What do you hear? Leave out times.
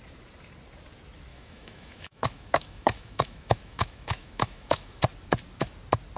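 A wooden pestle pounding chopped chilies and shallots in a bowl.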